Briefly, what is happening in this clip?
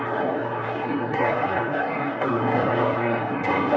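Several swinging church bells of the Protestant town church's large peal ringing together in an overlapping, continuous clangour.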